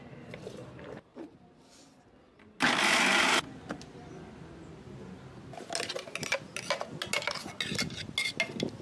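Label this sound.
mixer grinder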